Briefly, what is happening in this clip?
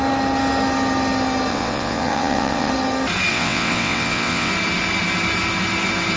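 Wet/dry shop vacuum running steadily while it sucks dust out of a car interior, with a high whine.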